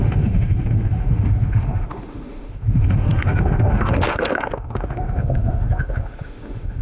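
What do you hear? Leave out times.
A diver's breathing through a regulator, heard underwater.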